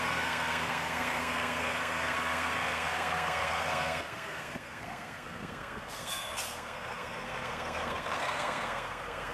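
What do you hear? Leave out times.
Detroit Diesel Series 60 12.7 L inline-six turbo diesel of a 1994 Peterbilt 377, running as the truck moves.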